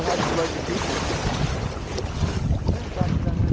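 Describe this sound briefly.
Wind buffeting the microphone over water rushing and splashing along the hull of a small wooden sailboat moving fast under sail, rising and falling in gusts.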